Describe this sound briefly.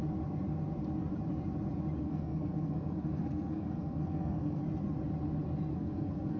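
Steady cabin drone of a Boeing 767-300ER in flight: its General Electric CF6 turbofans hum in several steady tones over a loud, even rush of air.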